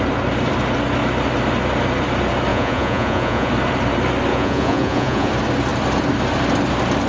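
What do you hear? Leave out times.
Grimme potato harvesters running in the field.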